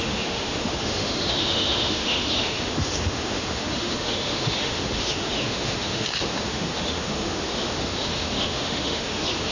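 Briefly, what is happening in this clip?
Outdoor water sounds by a lake.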